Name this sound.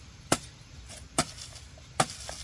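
tool strikes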